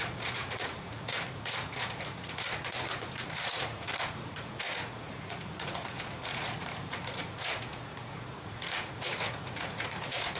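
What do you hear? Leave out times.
Square-1 puzzle being speedsolved by hand: rapid plastic clicks and clacks of its layers turning and slicing, in quick irregular flurries.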